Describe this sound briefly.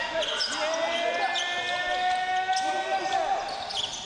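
Basketball being dribbled and sneakers squeaking on a hardwood gym floor.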